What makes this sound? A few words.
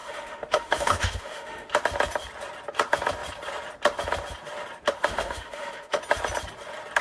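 outboard pull starter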